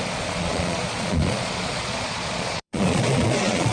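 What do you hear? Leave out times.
Floodwater rushing and churning as it pours through the open gates of a river barrage: a steady, dense noise of turbulent water with a low rumble that keeps swelling and fading.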